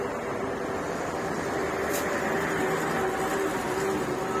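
Steady rumble and hum of idling vehicle engines, with one short click about two seconds in.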